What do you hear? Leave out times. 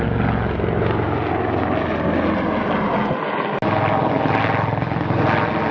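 Marine AH-1Z Viper attack helicopter's rotor and turbine engines passing low overhead, the pitch sweeping as it goes by. Two bursts of rapid automatic gunfire break in.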